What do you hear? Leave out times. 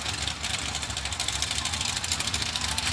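Two mud-racing trucks' engines revving, their pitch rising and falling.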